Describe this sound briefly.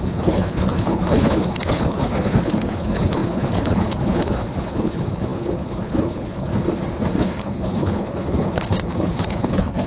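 Muddy flash-flood runoff rushing down a gravel street: a loud, steady rush of water with a low rumble and frequent crackles.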